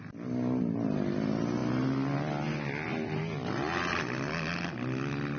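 Dirt bike engine revving hard close by. It comes in loudly about half a second in and rises and falls in pitch as the throttle opens and closes.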